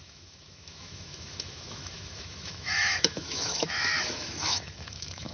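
A few short animal calls about two and a half to four and a half seconds in, then a goat starting to bleat near the end.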